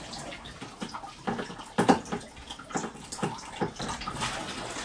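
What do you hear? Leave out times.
Dirty water splashing and trickling as a large aquarium pump's pipework is taken apart and drained into a bucket, with scattered handling knocks.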